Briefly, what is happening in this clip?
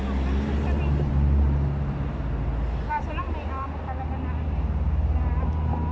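Road traffic passing close by.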